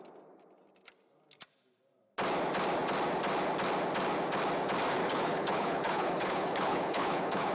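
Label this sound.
pistol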